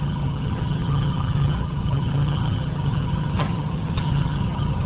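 JCB excavator's diesel engine running, its low rumble swelling and easing every second or two as it works. Two short sharp clicks a little over halfway through.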